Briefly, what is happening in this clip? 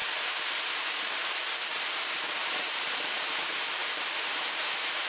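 Fireworks display.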